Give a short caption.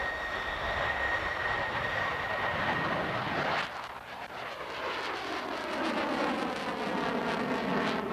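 Sukhoi Su-37 jet fighter's twin jet engines as it climbs away: a loud rushing rumble with a steady high whine.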